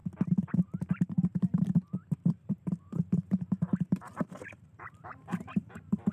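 Quail pecking seed off a sheet of cardboard: rapid, irregular taps, with short chirping calls mixed in.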